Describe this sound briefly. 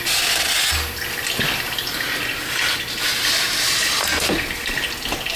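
Gloved hand scrubbing a cloth shop rag around the metal filler flange of an excavator's hydraulic oil tank, making an uneven swishing and rubbing.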